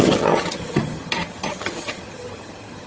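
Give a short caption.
Plastic squeeze bottle of gear oil being handled and squeezed into a differential's fill hole: plastic crackling and knocks.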